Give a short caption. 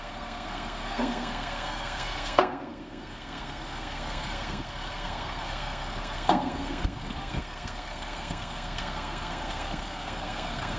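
The CAT 3126 turbo diesel of a 1998 GMC C7500 dump truck runs while driving the hydraulic hoist that raises the dump bed.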